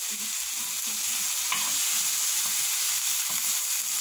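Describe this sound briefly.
Carrot sticks and sliced red onions sizzling steadily in oil in a frying pan while being stirred with a wooden spoon.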